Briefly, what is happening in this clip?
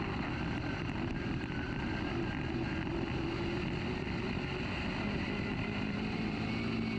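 Dirt-track race car's engine running hard on track, heard loud from the in-car camera inside the cockpit, its pitch rising and falling.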